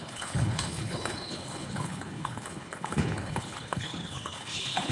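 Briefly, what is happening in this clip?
Sounds of a table tennis hall: shoes squeaking on the wooden sports floor a few times, several dull thuds, and scattered small clicks of table tennis balls, with faint voices in the hall.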